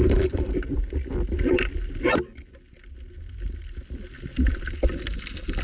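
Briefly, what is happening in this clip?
Water churning and gurgling around an underwater camera as a diver swims, a loud uneven low rumble.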